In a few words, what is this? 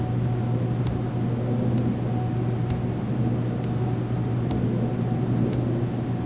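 magnet spheres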